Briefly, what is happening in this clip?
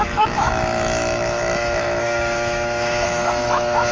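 Small petrol engine of a motorised beer crate running at a steady speed: an even drone that holds one pitch throughout.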